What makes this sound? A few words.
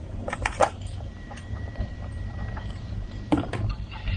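food container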